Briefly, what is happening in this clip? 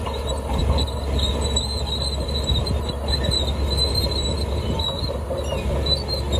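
Crawler bulldozers' diesel engines running steadily under load while pushing dirt and rock, with the steel tracks squealing. The first machine is a Shantui; after a cut it is a Caterpillar D3K2.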